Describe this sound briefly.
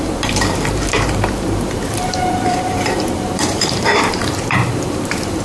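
Wooden spoon mixing spice-coated taro pieces in a glass bowl: irregular soft taps and clicks of the spoon against the glass, with the wet squish of the pieces being turned.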